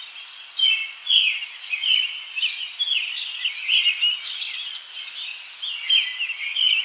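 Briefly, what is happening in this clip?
Outdoor birdsong.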